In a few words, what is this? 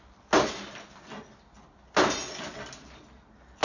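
sledgehammer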